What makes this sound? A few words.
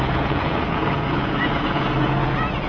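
engine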